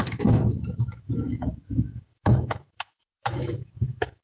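Hard plastic vending-machine parts knocking and clattering as they are handled and fitted together. The knocks come thick at first, then as a few separate knocks and clicks.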